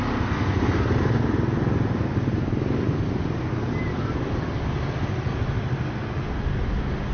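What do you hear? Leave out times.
Motor scooter running steadily at riding speed, with tyre and wind noise.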